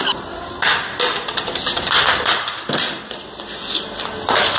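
Several scattered sharp knocks and taps from backyard cricket: a light ball and a child's bat striking the paved ground. The two loudest come right at the start and about a second in.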